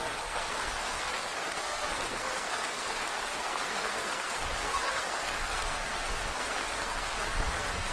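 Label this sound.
ATV engine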